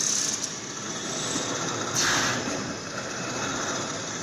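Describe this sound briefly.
Horizontal veneer slicing machine running steadily.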